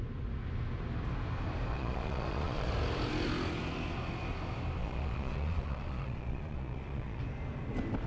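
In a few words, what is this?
road noise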